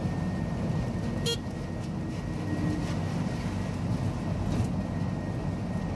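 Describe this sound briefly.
Engine and road noise from inside a moving vehicle, steady throughout. A few brief sharp sounds cut in.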